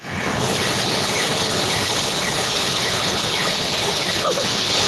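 Steady rushing of a small waterfall pouring into a rock pool, fading in over the first half second. A few faint bird chirps sound over it, with a short call about four and a half seconds in.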